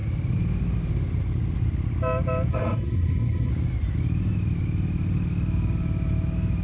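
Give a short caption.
Harley-Davidson touring motorcycle's V-twin engine running steadily at cruising speed, with heavy wind rumble.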